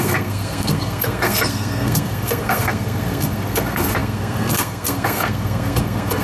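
Vertical form-fill-seal granule packing machine running: a steady motor hum with sharp clicks and clacks from its mechanism, several a second, as the film tube is formed into bags.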